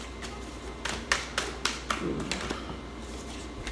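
Tarot cards being shuffled and handled: a scattered run of light, sharp snaps and taps, several a second at times, with short gaps between.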